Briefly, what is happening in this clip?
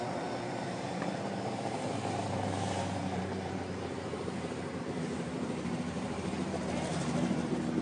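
Race car engines at full throttle climbing past one after another.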